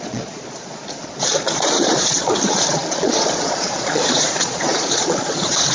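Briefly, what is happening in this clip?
Hands paddling and splashing in shallow creek water beside an inflatable float.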